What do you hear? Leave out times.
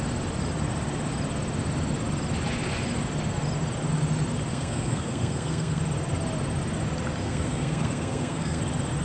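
Boeing B-29 Superfortress's four Wright R-3350 radial piston engines running at high power on the takeoff roll.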